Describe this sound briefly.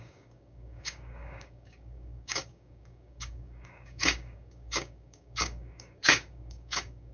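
A ceramic striker scraping down a small ferrocerium rod over and over in short, sharp strokes. It starts irregular.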